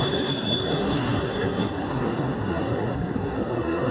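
Steady rushing noise of wind on the microphone mixed with street traffic.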